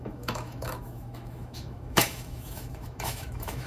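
Plastic pickguard being handled and laid onto an electric guitar body: scattered light clicks and taps, with one sharp click about two seconds in.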